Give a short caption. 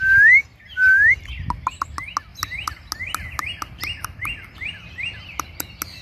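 Songbirds singing.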